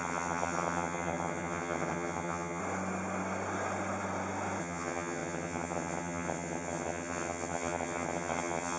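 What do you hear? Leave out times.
Airbus A380's Rolls-Royce Trent 970 turbofan engines running on the ground.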